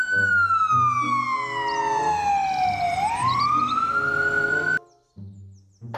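Ambulance siren wailing: one slow fall in pitch followed by a quicker rise, then cutting off suddenly about five seconds in.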